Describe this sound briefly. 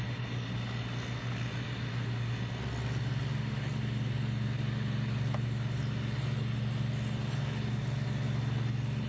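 Diesel engine of a Case IH four-wheel-drive tractor pulling a grain cart through a wheat field, running steadily.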